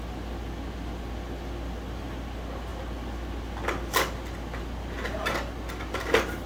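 Doors and parts of a plastic toy play kitchen being handled, opened and shut: several light plastic clacks and knocks in the second half, the loudest near the end, over a low steady room hum.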